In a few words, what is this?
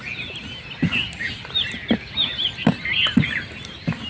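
rolling pin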